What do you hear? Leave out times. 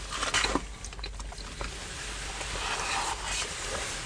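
Eating sounds in a car.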